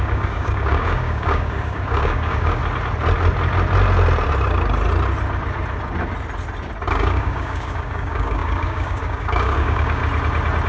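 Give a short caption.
Farm tractor engine running steadily as the tractor drives slowly along a dirt track.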